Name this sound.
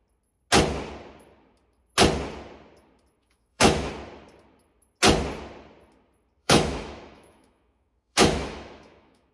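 pistol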